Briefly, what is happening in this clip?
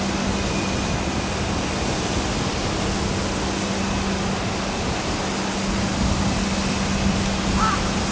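EF210 electric freight locomotive crawling past at very low speed with a train of tank wagons: a steady noisy rumble under a constant low hum, with faint high squeals now and then.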